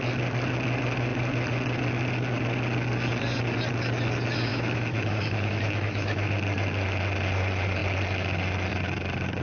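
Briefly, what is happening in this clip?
Motor scooter engine running at steady cruising speed under a constant rush of wind noise.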